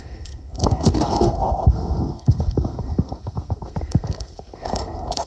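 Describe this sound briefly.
Mountaineering boots scrambling over jagged rock on a ridge.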